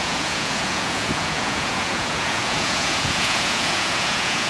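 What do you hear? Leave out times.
Ocean surf breaking on the beach.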